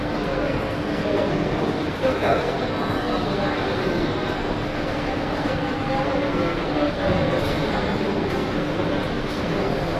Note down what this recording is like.
Wednesday March 11 2020. Walking in San Salvario district to Porta Nuova railway station and back;, Turin the afternoon after emergency disposition due to the epidemic of COVID19. Start at 4:25 p.m. end at 5:01 p.m. duration of recording 36'12'', The entire path is associated with a synchronized GPS track recorded in the (kml, gpx, kmz) files downloadable here: